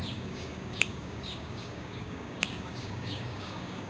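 Steel nail nippers snipping through a toenail: two sharp clicks about a second and a half apart. Under them, a bird chirps faintly, short high notes repeated a couple of times a second.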